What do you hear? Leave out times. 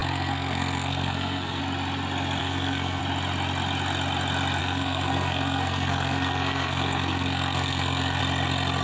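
Swaraj 744 FE tractor's three-cylinder diesel engine running under heavy load as the tractor, bogged in the mud of a flooded paddy field, churns to get free.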